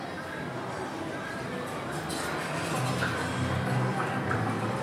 S W Coast Path, Swanage, UK - Swanage Seafront Soundwalk
A short soundwalk from an amusement arcade north upwards along the promenade, past rows of beach huts and ending at the small pier at the location marked on the map. (Tascam DR-05 with windshield)
23 August 2017, 18:00